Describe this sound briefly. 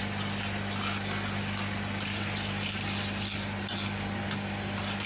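A spoon stirring chicken stock into a roux in a stainless steel frying pan, scraping and clicking against the metal.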